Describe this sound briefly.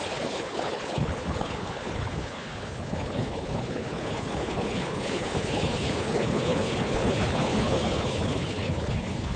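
Surf: sea waves breaking and washing up the sand.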